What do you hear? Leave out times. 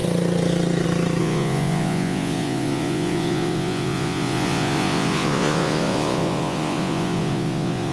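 Road traffic: a motor vehicle engine running steadily close by.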